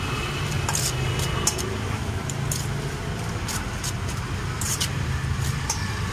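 Metal spoon clinking and scraping against a stainless steel bowl as pomelo pulp is tossed, with short sharp clicks every second or so over a steady rumble of road traffic and a running vehicle engine.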